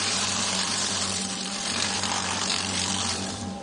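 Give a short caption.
IDEAL 4605 cross-cut paper shredder switching itself on by photo cell as paper is fed in.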